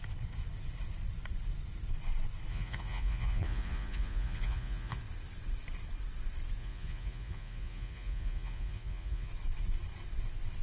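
Wind rumbling on the microphone of a moving bicycle ride, with scattered light clicks and one sharp knock about three and a half seconds in.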